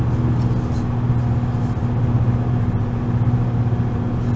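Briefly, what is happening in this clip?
Steady low hum with a constant pitch.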